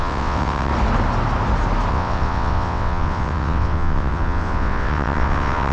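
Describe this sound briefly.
Steady street traffic: cars passing close by with engine rumble and tyre hiss.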